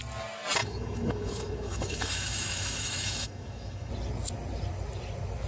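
A single sharp click just under half a second in, then a hiss lasting about a second, and a smaller click later on, over a faint low rumble.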